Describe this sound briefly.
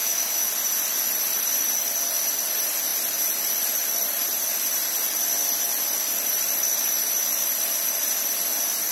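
Handheld electric core cutting machine running steadily as its core bit cuts through a brick wall: a loud, unbroken high whine over an even grinding hiss.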